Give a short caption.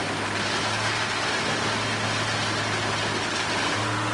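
Schlüter Super 1250 V tractor engine running a PTO-driven Heizohack wood chipper.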